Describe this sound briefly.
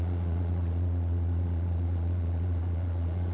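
Cabin drone of a Bombardier DHC8-Q400's Pratt & Whitney PW150A turboprop and six-blade propeller, heard through the cabin window seat during the climb.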